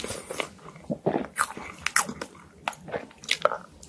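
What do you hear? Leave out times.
Close-miked mouth sounds of eating soft chocolate lava cake.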